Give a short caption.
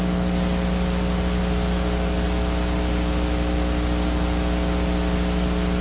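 Steady electrical mains hum with constant hiss on the soundtrack of an old videotape transfer. No game sounds stand out.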